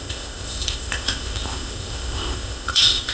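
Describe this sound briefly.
Metal parts of a VW 30 PICT-2 carburetor clicking and clinking as they are handled during disassembly: a few sharp clicks.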